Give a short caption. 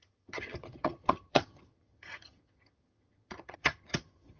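Hard plastic parts of a Licca-chan toy kitchen being handled and pushed together: irregular clicks, taps and knocks in quick clusters with pauses between, and a couple of brief squeaks from plastic rubbing.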